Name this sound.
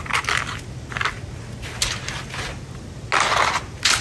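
footsteps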